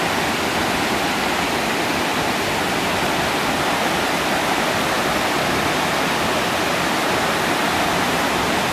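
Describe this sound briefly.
Water overflowing a masonry dam spillway and pouring down its sloping face, a steady even rushing.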